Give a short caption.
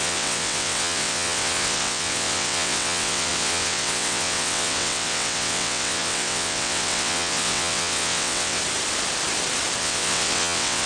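Steady hiss throughout.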